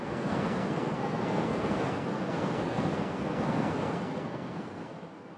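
An elevated train rolling past on its steel structure, a steady rushing rumble that swells about half a second in and fades away over the last two seconds.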